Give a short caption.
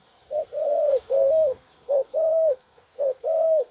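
Spotted dove cooing.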